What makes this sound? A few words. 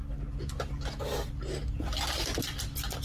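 snack packaging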